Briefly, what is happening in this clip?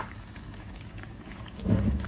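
Metal spoon stirring a simmering fish and vegetable stew in a pan, with scattered clinks and scrapes against the pan.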